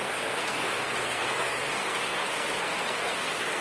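Steady rain falling on leafy garden plants.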